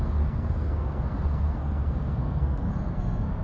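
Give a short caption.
Steady road traffic: cars and other vehicles running on a busy multi-lane road.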